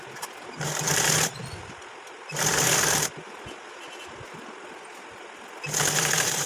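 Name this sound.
sewing machine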